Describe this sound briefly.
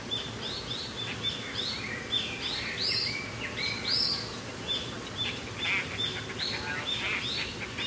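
Birds chirping.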